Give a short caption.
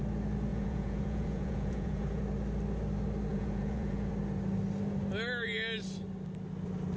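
Truck engine running steadily, heard from inside the cab as the truck rolls across the lot.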